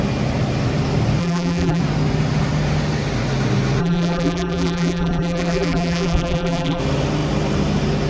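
A vehicle engine running steadily: an even, low hum with no breaks.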